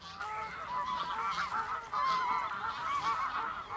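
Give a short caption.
Mixed waterbird colony calling.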